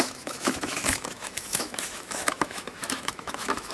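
A cardboard 2009 Upper Deck Exquisite Collection football card box being handled and opened on a tabletop: a run of short scrapes, taps and crinkles.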